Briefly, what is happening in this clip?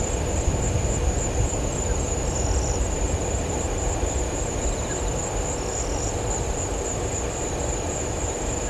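Insects keep up a steady, high, pulsing trill.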